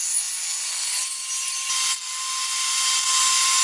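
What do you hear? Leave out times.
Table saw cutting wood in two long stretches with a pause between.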